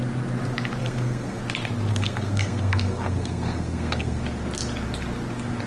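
Capuchin monkey biting and chewing a mushy, overripe banana close to the microphone: soft wet smacks and mouth clicks, busiest in the middle, over a steady low hum.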